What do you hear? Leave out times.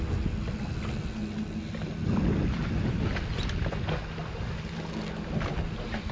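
Motorboat engine running steadily with wind on the microphone and water rushing along the hull.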